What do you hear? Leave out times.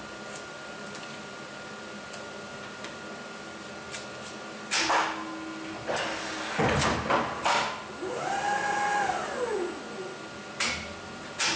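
Schneider Senator E-Line guillotine paper cutter running: a steady machine hum broken by several heavy clunks.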